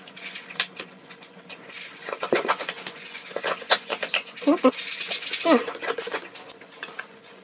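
Scattered light clicks and taps of glass jars and a mixing utensil being handled on a tabletop, with a couple of brief voice-like sounds around the middle.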